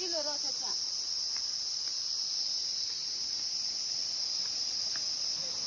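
Steady, high-pitched drone of insects, with a brief stretch of a person's voice in the first second.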